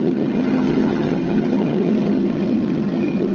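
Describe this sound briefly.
Double-stack intermodal well cars rolling steadily past at trackside: a continuous rumble of steel wheels on rail with a clattering rhythm, and faint high wheel ringing now and then.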